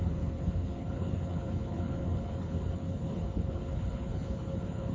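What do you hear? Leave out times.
Two stationary Nankai 7100-series electric trains standing at the platform, their onboard equipment giving off a steady electrical hum over a low rumble.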